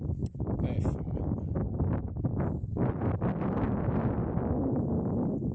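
Wind buffeting the microphone: a loud, gusting rumble with some rustling on top.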